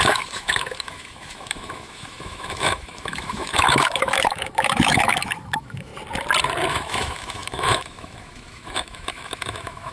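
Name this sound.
water splashing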